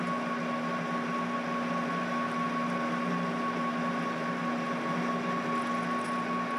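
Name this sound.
metal lathe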